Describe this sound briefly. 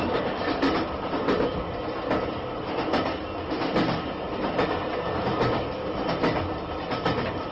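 Train running along the track.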